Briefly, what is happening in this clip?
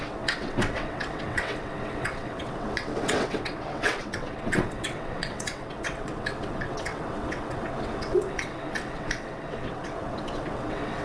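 Tabby kitten suckling hard on a nursing-bottle teat.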